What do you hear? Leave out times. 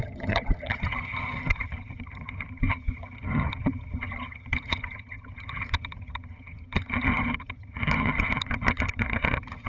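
Windsurf board planing over choppy water, with water rushing and splashing against the hull and wind buffeting the action camera's microphone. Irregular slaps of spray and chop hit the board throughout.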